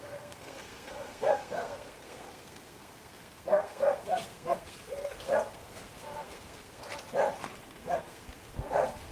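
Dog barking: over a dozen short barks, several coming in quick runs of two to four.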